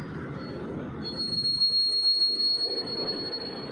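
Rail-laden flat wagons of a track-laying train rolling past on the track: a steady rumble of wheels on rail, with a high-pitched metallic wheel squeal that comes in about a second in and holds steady.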